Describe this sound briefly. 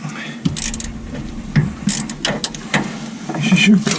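Spanner tightening the stern gland's adjusting nuts to compress fresh packing rope around the propeller shaft: a run of irregular metallic clicks, sometimes in quick clusters.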